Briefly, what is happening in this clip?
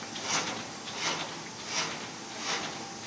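XMQ 720 automatic flatbed die-cutting machine running.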